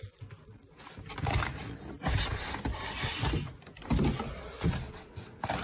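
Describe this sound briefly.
Corrugated cardboard moving box being folded and pushed into shape by hand: flaps scraping, rubbing and creasing, with a few sharp knocks.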